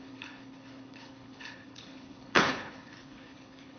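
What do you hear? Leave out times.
Light clicks and taps of a screwdriver working on the hard plastic parts of a toy RC car.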